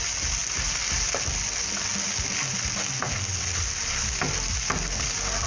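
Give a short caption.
Diced smoked bacon frying in oil with an onion, garlic and chili paste in a nonstick skillet, sizzling steadily while a wooden spatula stirs and scrapes it through the pan, with scattered small clicks.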